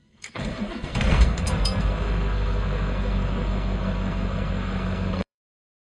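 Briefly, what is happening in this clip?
Ford 7.3 Power Stroke V8 turbo-diesel cold-starting: a few faint clicks.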